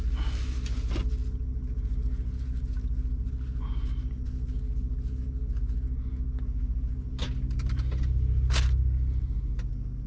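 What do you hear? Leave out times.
Steady low rumble of an idling diesel truck engine heard inside the cab, with plastic-bag rustling early on and a few sharp clicks and knocks as food containers and the fridge drawer are handled.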